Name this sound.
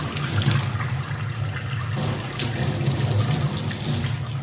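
faucet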